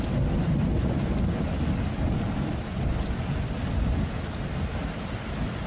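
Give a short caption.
Steady rain falling.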